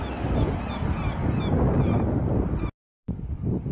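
Wind buffeting the phone's microphone, with a car driving by on the road. Short, high bird calls repeat about three times a second over the wind. The sound cuts out completely for a moment about three seconds in.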